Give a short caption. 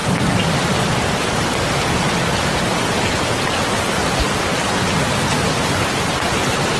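Steady rain falling, an even hiss with scattered drop ticks.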